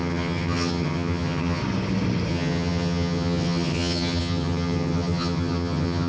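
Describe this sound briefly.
Engine and road noise from a moving songthaew pickup-truck bus as heard from its open rear passenger bay: a steady low engine hum over tyre and wind noise and surrounding traffic.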